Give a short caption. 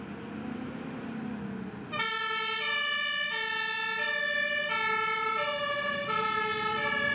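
Mercedes-Benz Atego fire engine's diesel engine pulling away.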